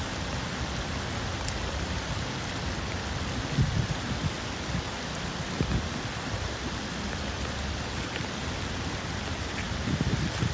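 Steady light rain falling on puddles and wet gravel, with a few soft low thumps about four and six seconds in.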